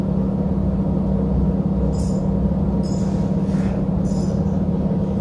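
Steady low background hum of room tone, with a few faint, brief high hisses around the middle.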